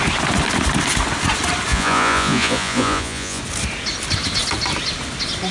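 A dog's paws knocking and clattering on the boards of an agility dog walk as the border collie runs across it, a quick uneven run of footfalls. It fades out a little over two and a half seconds in, leaving only a few faint clicks.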